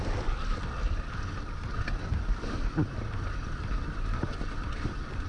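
Mountain bike riding on a wet, muddy trail: steady rumble of the tyres and bike over rough ground with wind on the microphone, and a few knocks from bumps.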